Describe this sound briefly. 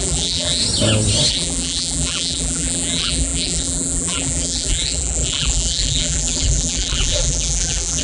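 Birds chirping over and over in short, quick high notes, over a steady high-pitched insect buzz.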